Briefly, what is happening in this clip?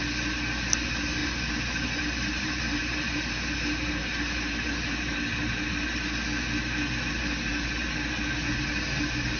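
Steady hum and hiss of a running motor, unchanging throughout.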